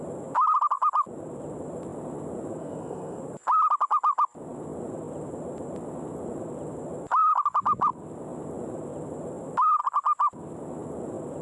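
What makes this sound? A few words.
zebra dove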